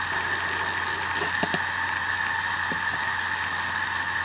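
A few faint clicks of a laptop being operated: a quick pair about one and a half seconds in and a single softer one near the three-second mark, over a steady low hum.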